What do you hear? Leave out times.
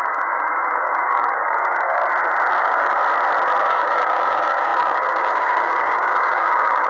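Kenwood HF transceiver's speaker giving a steady hiss of band noise on the 20-metre band at 14.177 MHz in upper sideband. The static is held to a narrow, muffled voice range by the receive filter, and no station's voice comes through it.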